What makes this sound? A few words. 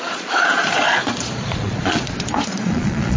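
knife cutting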